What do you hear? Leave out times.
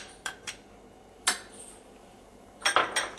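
A steel spoon clinking and tapping against glass bowls as grated boiled potato is scraped off it into batter. The clinks are sharp and scattered.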